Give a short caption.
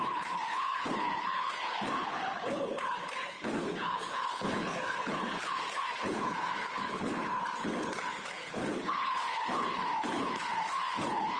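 Loud gym noise from a basketball game.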